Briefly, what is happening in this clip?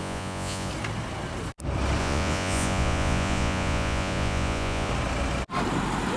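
Steady road traffic noise from cars running along a busy road, broken by three brief dropouts. In the third stretch a louder, lower engine rumble sits under the traffic.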